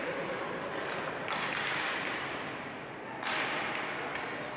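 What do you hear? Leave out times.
Hockey rink sounds echoing in a large arena: a steady hiss of skates on ice.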